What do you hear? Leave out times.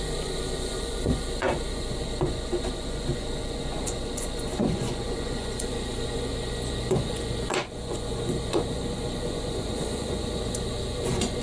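Scattered clicks and knocks of metal clamps being handled and adjusted on a wooden workbench, over a steady background hum.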